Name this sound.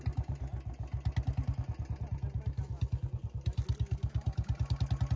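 motorcycle engine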